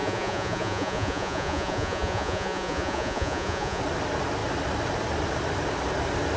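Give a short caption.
Steady flight-deck noise of a Boeing 747-400 in flight on approach: an even rushing hiss of air with a low hum underneath.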